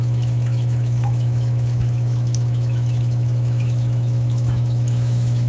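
Steady low hum with faint trickling and dripping water, from an aquarium air pump running a sponge filter.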